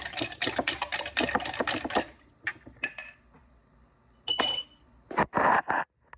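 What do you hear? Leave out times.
A spoon stirring powdered tea into water in a glass mason jar.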